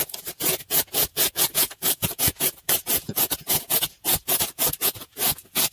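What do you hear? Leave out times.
Knife blade (Spyderco Manix 2 Lightweight in CPM REX45 steel) slicing through cardboard again and again in an edge-retention cut test.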